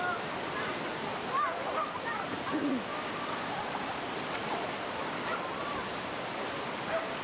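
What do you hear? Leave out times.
Muddy floodwater of a river in flash flood rushing past steadily.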